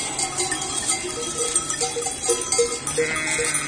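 Bells hung on a flock of sheep and goats clinking irregularly as the animals move, with a short bleat about three seconds in.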